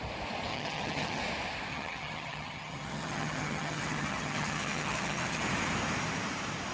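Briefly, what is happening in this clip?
Sea waves breaking and washing over a rocky shore and shingle beach.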